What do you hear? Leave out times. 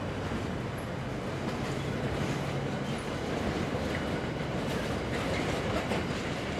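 Loaded freight wagons of a diesel-hauled train rolling past, their wheels clattering over rail joints and pointwork with occasional wheel squeal.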